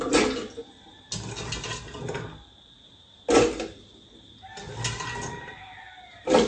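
Hands scooping chopped fresh coconut pieces out of water in a stainless steel pot, with water dripping and splashing. Three sharp clunks ring out as handfuls are dropped into the blender jar.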